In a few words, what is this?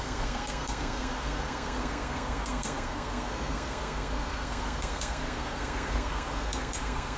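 computer clicks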